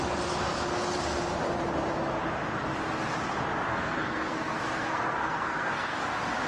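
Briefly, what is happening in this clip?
Steady outdoor traffic noise, a hum of passing vehicles that fades in from silence and swells gently.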